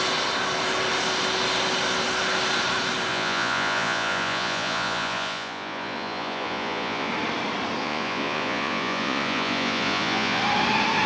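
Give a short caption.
Hawaiian Airlines Airbus A321neo's Pratt & Whitney geared turbofan engines running with a steady whine as the jet moves on the runway.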